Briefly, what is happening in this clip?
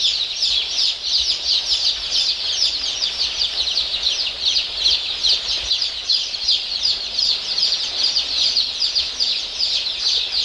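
A large brood of young chicks peeping constantly, many short, high, falling peeps overlapping into one continuous chorus.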